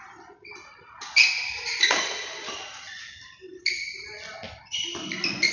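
Badminton rally: rackets striking the shuttlecock about four times, roughly a second apart, with players' shoes squeaking on the court mat between the hits.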